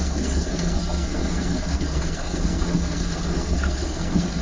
Kimbartiškė, Lithuania. at small dam
some small dam. omni mics placed on the waterline...deep lows comes from the road.